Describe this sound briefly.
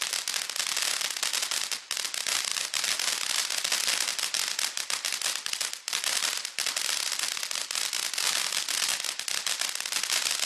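Ground firework fountain, a 15-step multi-effect fountain, spraying sparks with a continuous hiss and dense crackling.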